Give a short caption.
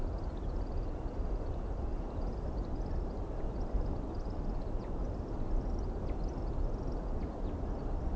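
American woodcock display: high twittering and chirping notes.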